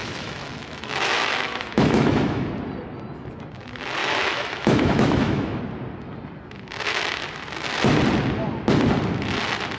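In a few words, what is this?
fireworks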